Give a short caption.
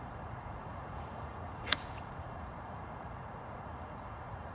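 Golf iron striking a ball off the turf.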